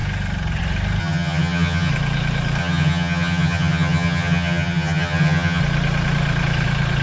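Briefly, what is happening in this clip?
Compact tractor engine running under load while the tractor maneuvers with a loaded front-loader grapple, its engine note stepping up and down several times. A faint steady high whine runs alongside.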